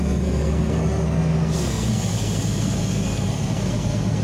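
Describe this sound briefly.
Inside a LAZ articulated city bus pulling away and driving: the engine's note shifts in steps as it picks up speed.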